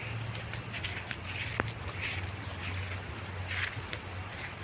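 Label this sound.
cricket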